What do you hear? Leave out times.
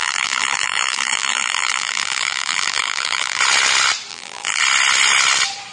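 AC TIG welding arc on aluminum, a steady buzzing hiss.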